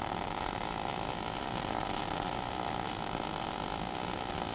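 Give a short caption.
MIG (gas metal arc) welding arc from an ESAB Rebel 235 laying a cap pass: a steady, even hiss and buzz with no breaks. The arc is run about one volt high for the wire feed speed to keep the puddle wet.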